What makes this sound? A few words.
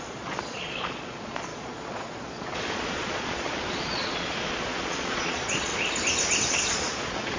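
birds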